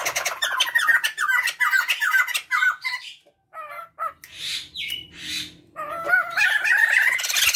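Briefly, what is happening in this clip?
A male and female Sumatran laughingthrush calling together in loud bouts of rapid, chattering 'laughing' notes.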